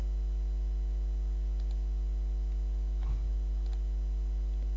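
Steady low electrical hum on the recording, with a few faint computer mouse clicks scattered through it.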